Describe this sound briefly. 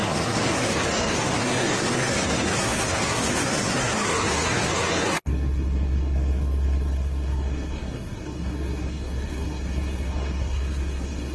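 Loud, steady rush of a muddy floodwater torrent pouring down a slope.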